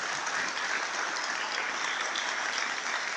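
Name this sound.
applause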